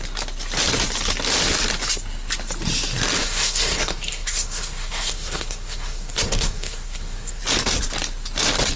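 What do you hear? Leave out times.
Irregular crinkling and rustling of a plastic bait bag, with scattered scrapes and crunches of ice as hands work at the holes in the ice.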